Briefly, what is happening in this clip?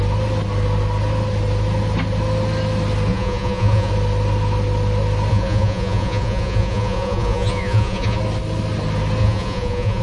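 JCB 3DX backhoe loader's diesel engine running steadily under hydraulic working load, heard from inside the cab as the backhoe arm is worked, with a steady whine over the low engine rumble.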